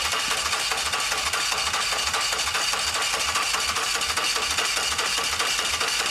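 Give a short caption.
Electric starter motor cranking a 113 cubic inch motorcycle V-twin with its spark plug wires off, so the engine turns over without firing.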